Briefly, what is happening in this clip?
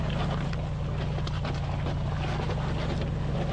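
Range Rover Sport's engine running steadily under load while its tyres crunch and grind over loose gravel and stones, heard up close from beneath the vehicle.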